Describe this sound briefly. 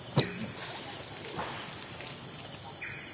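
Steady, high-pitched drone of a forest insect chorus. A few brief sharp knocks stand out.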